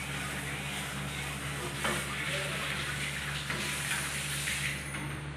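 Steady hiss with a low hum underneath and a brief click about two seconds in.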